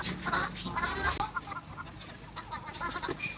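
Chickens clucking in short, irregular calls, over a steady low hum.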